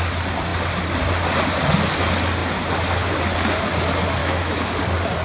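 Water splashing and churning as an elephant wades through a pool, over a steady low hum.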